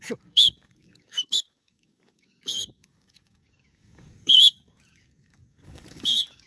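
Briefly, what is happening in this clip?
Patagonian conures calling in flight.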